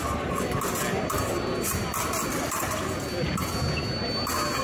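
Épée blades clinking together in a run of short, sharp, irregular metallic strikes, about eight in a few seconds, over a murmur of voices in a large hall.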